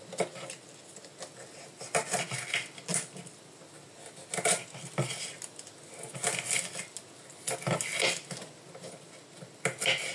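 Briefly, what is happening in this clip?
Small kitchen knife chopping unpeeled garlic cloves on a bamboo cutting board: an uneven run of sharp taps of the blade on the board.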